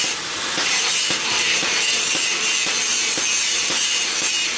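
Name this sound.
forge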